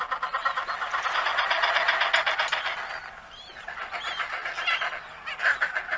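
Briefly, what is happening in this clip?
Penguins calling with rapid, pulsing calls.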